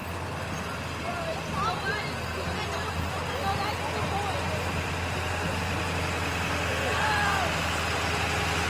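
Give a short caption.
A pickup truck towing a large trailer passes slowly with a steady low engine hum over crowd chatter.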